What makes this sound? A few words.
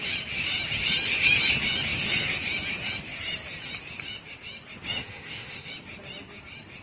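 birds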